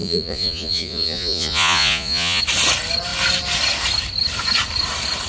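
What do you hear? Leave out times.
Hands rubbing and working a spice paste into a whole raw lamb.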